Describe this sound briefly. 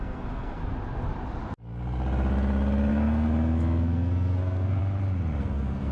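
Steady road and wind noise from a moving ride.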